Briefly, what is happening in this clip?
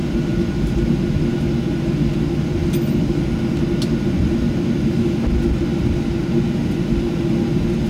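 Steady cabin noise inside a Boeing 737 on the ground after landing: engine and air-system noise, a low rumble under a steady hum, with a few faint ticks.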